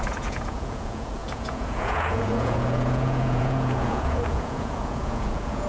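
City traffic noise with a steady low rumble of vehicles. About two seconds in, a nearby vehicle engine's hum swells for about two seconds, then fades.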